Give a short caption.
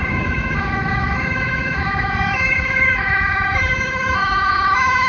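Emergency-vehicle siren stepping back and forth between pitches, growing steadily louder, over a low rumble of street traffic.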